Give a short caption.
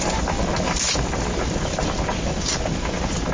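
Low background hiss with a few short knocks or clicks.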